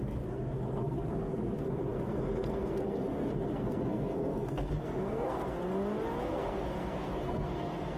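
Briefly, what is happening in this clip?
Car engine and road noise heard from inside the cabin while driving.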